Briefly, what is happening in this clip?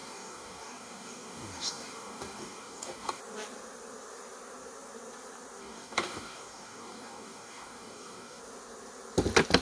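Honeybees buzzing steadily around an open hive, with a few short knocks breaking in now and then.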